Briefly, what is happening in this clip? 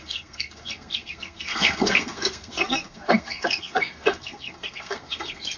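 Four-week-old Cuckoo Marans chicks peeping in many short, high chirps, with lower clucks from their protective mother hen.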